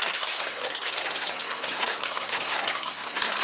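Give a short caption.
Small hailstones mixed with rain falling on a wooden deck, a dense, steady pattering of countless small ticks and clicks on the boards.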